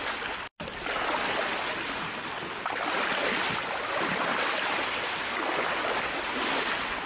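Ocean surf washing and splashing over coastal rock shelves: a steady hiss that swells and eases, beginning just under a second in, with one sharp click about three seconds in.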